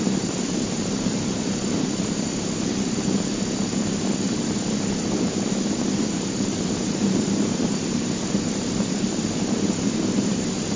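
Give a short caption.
Steady drone of a Cirrus SR22's six-cylinder piston engine, propeller and rushing airflow, heard from inside the cockpit in flight. The level stays even throughout, with no changes in power.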